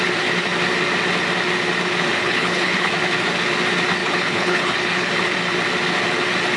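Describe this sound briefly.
Food processor motor running steadily, its blade puréeing fresh strawberries into a raw jam: an even motor hum with a high whine.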